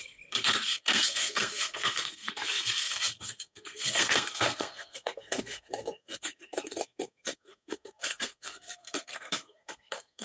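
Scissors cutting through stiff paper: a run of slicing strokes and short snips. The snips come quicker and shorter in the second half.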